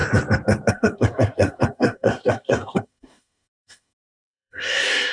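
A man laughing: a run of quick ha-ha pulses, about five a second, for roughly three seconds, then a breathy noise near the end.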